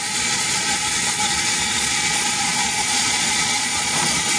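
Spark gap of a running high-voltage machine firing continuously, a steady electrical crackle that stays at an even level.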